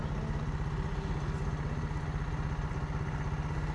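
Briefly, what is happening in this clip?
Small motorcycle engine running steadily at an even speed.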